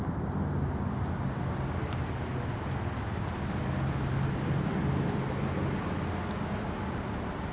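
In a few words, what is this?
outdoor ambience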